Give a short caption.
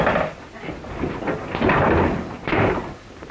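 Fistfight: about five bursts of thuds, knocks and scuffling as two men grapple and their blows and bodies hit wooden furniture and the floor, on an early 1930s film soundtrack.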